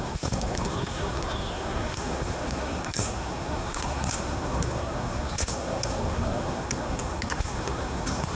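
Squid Industries Bowie Krake Raken balisong (butterfly knife) being flipped: irregular sharp metallic clicks as the handles and blade swing round the pivots and strike each other. They sound over a steady low background rumble.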